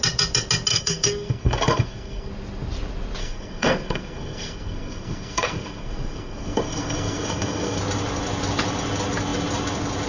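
Stand mixer's wire whisk rapped against the rim of its steel bowl about a dozen times in quick succession to knock off beaten egg white, followed by a few scattered clanks of bowls and utensils. A steady kitchen hum in the last few seconds.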